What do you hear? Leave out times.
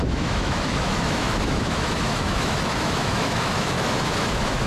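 Rushing mountain-river water, a loud steady noise, with wind buffeting the microphone.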